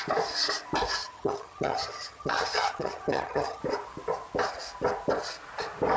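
Marker pen writing on a whiteboard: a quick run of short scratching strokes with small squeaks as the letters are drawn.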